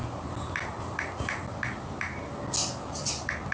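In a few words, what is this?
Lego bricks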